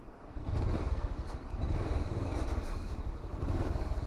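Bajaj Pulsar 180's single-cylinder engine running, becoming much louder and heavier less than a second in and then holding steady.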